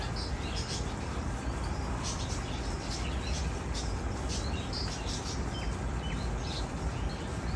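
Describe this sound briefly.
Birds chirping and calling in the trees.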